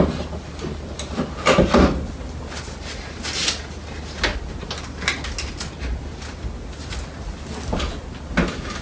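Scattered light clicks and knocks of a metal cookie scoop against a glass mixing bowl and a parchment-lined baking sheet as a cheese-and-cauliflower mixture is scooped and portioned out, with the loudest knocks about one and a half seconds in.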